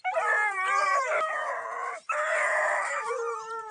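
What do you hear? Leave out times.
Several young hunting hound puppies howling and yelping in overlapping cries, first at a caged rabbit.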